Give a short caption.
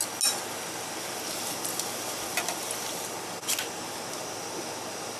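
Corn tortilla frying in a pan of hot vegetable oil, a steady sizzle. A few sharp clinks of metal utensils against the pan.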